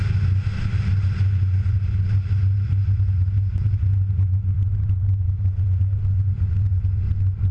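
Steady low drone of a car driving on a gravel road, its engine and wind heard through a camera mounted on the bonnet, with scattered clicks of gravel from about halfway through.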